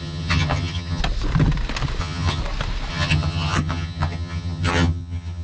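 Clicks and knocks of someone moving about and getting out of a parked car, then a car door shutting with a loud thump about four and a half seconds in.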